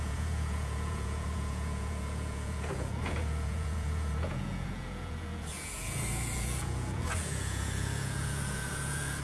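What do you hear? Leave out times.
Hyster 60 propane forklift running, its engine note stepping up and down as the operator works the mast and forks.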